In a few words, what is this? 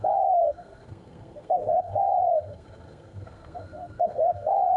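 spotted dove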